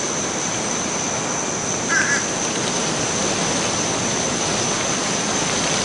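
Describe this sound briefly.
A steady rushing noise like flowing water.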